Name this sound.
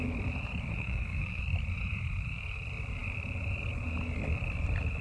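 SUV engine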